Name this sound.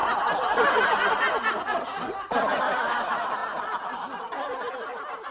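laughter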